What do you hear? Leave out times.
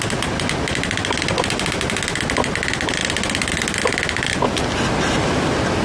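Drag clicker on an ABU Ambassadeur 4500C baitcasting reel ticking as the drag slips.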